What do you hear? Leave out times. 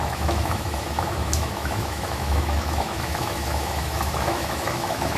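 Mathri dough pieces deep-frying in hot oil in a steel kadhai: a steady bubbling sizzle with many small crackles, the batch just dropped in.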